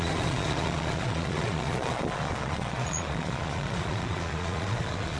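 Semi-truck engine idling, a steady low hum heard inside the cab, with a couple of light knocks about one and a half to two and a half seconds in.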